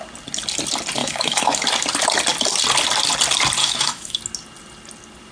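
Water poured from a plastic water bottle into a shallow plastic tub, splashing irregularly for about three and a half seconds and stopping as the bottle empties.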